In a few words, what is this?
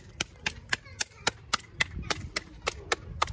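hand slapping dough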